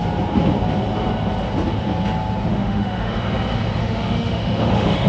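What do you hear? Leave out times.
Running sound heard inside a JR Kyushu 813 series 1100-subseries electric multiple unit motor car: steady traction-motor and inverter whine over the rumble of wheels on rail.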